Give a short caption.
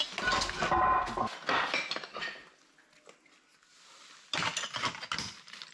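Metal clattering and clinking as a portable steel fire pit and its wire grate are handled and set down on slate.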